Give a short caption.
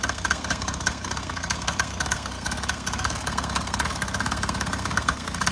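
Small two-stroke engine of a children's pull-start mini dirt bike idling steadily just after starting.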